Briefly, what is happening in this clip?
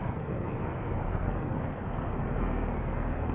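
A motorcycle underway on the road: a steady rumble of engine, wind and road noise.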